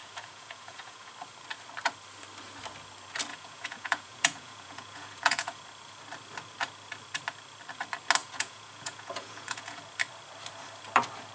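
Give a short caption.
Irregular small clicks and ticks of wire ends and a small screwdriver working the screw terminals of a CNC controller's breakout board, over a faint steady hum.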